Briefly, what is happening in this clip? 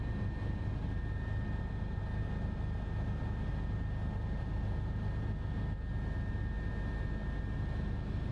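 Cabin noise of an Agusta A109S Grand helicopter in cruise flight: its twin turbine engines and rotor running steadily, a high whine over a heavy low rumble.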